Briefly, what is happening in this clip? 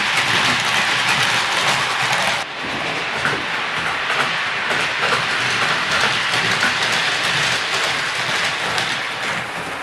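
00 gauge model trains running on the layout's track, a continuous rolling noise of small motors and wheels on rail.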